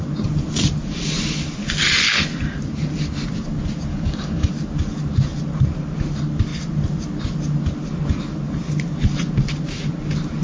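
Flat paintbrush brushing a coat onto a small wooden sign: faint scratchy strokes and small taps and clicks as the brush works and touches the jar, with one short louder scrape about two seconds in, over a low steady hum.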